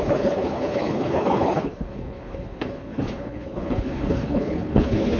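Commuter train running on the rails: a loud rush of passing-train noise, then, after a sudden change about one and a half seconds in, the quieter sound inside a moving carriage, with a steady whine and irregular clicks and knocks of the wheels over the track.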